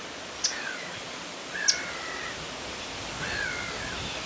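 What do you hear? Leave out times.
Common kingfisher calling.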